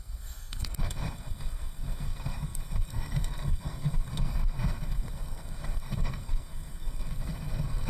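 Mountain bike riding over a rough concrete road: a bumpy low rumble from the tyres and the shaking bike, mixed with wind on the microphone. It starts after a sharp click about half a second in.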